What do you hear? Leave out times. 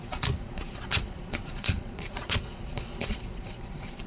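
Trading cards being handled and sorted by hand: scattered sharp clicks and snaps of card edges tapped and flicked against each other.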